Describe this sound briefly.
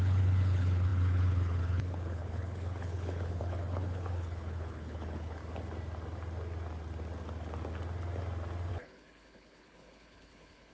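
Polaris Ranger side-by-side's engine droning steadily as it drives, heard from inside the open cab, its pitch stepping up and down a few times with speed.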